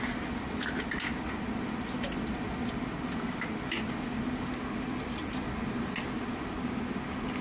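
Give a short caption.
Scattered short clicks and taps.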